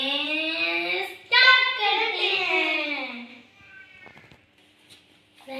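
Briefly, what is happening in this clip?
Children singing a short tune in long, sliding notes.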